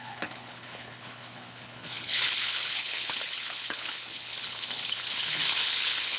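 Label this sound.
frying food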